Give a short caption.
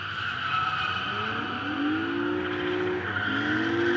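Opel Omega drift cars sliding through corners: the tyres squeal steadily while the engine revs rise and fall again and again as the driver works the throttle.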